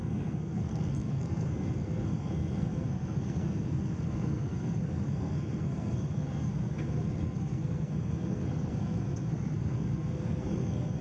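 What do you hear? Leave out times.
Steady cabin noise of a Boeing 777-300ER on final approach: the low, even sound of its GE90 engines and the airflow, heard from inside the cabin, with faint thin whines coming and going.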